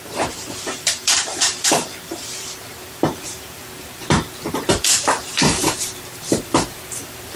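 Irregular bouts of scratching, rustling and soft knocks from cats moving about, heaviest past the middle.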